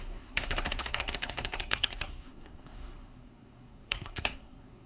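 Typing on a computer keyboard: a quick run of keystrokes for about a second and a half, then two louder single key taps about four seconds in.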